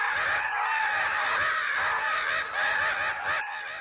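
A flock of birds calling, many short calls overlapping, dying away at the end.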